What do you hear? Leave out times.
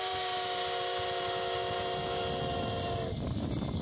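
Steam locomotive's chime whistle blowing one long blast.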